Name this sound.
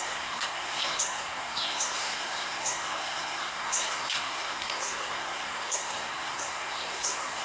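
bird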